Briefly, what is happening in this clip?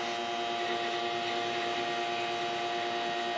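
Cincinnati Milacron 220-8 centerless grinder running, a steady machine hum made of several steady tones from its motors and spinning wheels.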